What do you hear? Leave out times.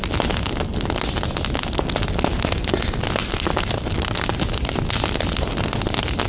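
Fire burning: a steady rushing noise with frequent, irregular sharp crackles and pops.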